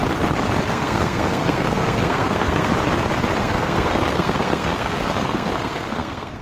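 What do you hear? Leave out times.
Hail and heavy rain drumming on a nylon tent fly, heard from inside the tent as a loud, dense, continuous patter.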